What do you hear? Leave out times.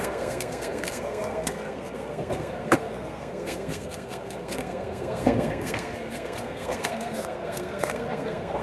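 Indistinct background voices, with scattered sharp clicks and knocks from the knife and cutting board.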